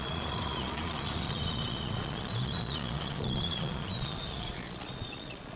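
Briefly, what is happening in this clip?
Kites calling.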